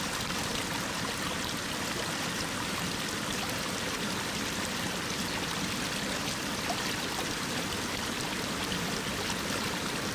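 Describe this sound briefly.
Mountain waterfall pouring down a rock face: a steady rush of falling, splashing water, unchanging throughout.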